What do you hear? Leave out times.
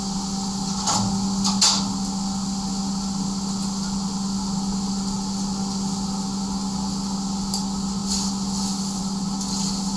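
Electric blower on a coal forge switched on and running with a steady hum and rush of air, blowing the fire up as it is lit.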